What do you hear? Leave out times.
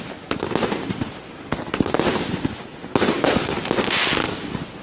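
Piroff 'Skomorokh' fountain-and-shot consumer firework going off: repeated sharp bangs of shells launching and bursting, with long spells of hissing in between.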